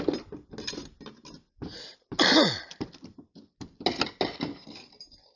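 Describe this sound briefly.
Claw hammer knocking and prying nails and staples out of a plywood roof deck: irregular knocks and scrapes.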